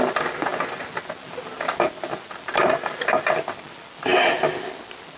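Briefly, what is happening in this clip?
Small metal clicks and scrapes of a socket holding a nut, worked by hand onto a motorcycle exhaust header's flange fixing.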